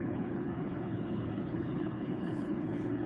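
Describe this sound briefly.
Steady low hum inside the cabin of a Volvo estate with its systems powered up.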